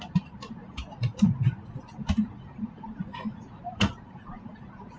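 Computer keyboard keys clicking as a word is typed, in an irregular run of single keystrokes, with one louder click about two-thirds of the way through.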